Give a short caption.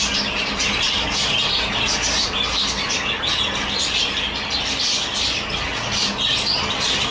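Peach-faced lovebirds chattering: a continuous stream of rapid, shrill chirps and squawks with no pause.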